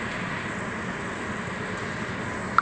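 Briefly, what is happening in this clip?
Steady hiss with a few sharp clicks that ring briefly.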